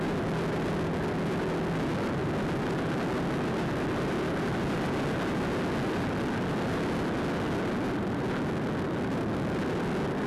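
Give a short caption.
Motorcycle ride recorded through a handlebar-mounted dash camera's microphone.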